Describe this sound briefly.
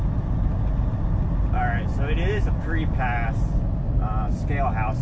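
Steady low drone of a semi truck's engine and tyres heard from inside the cab while cruising at highway speed. Brief snatches of speech come and go over it.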